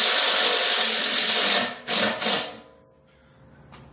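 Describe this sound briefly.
Cordless drill driving a screw through aluminum diamond plate into the trailer frame.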